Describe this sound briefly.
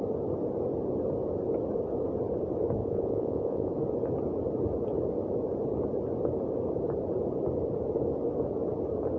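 Steady rushing of water with no break.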